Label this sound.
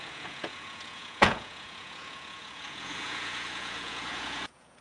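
car door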